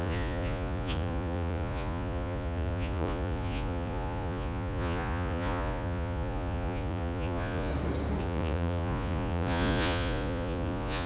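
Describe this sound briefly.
Irregular light metallic clicks and clinks over a steady low hum of workshop machinery.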